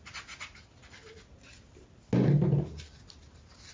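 Light rustling and scraping of hands handling small craft pieces, with one loud thud about two seconds in.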